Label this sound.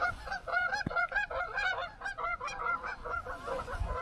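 goose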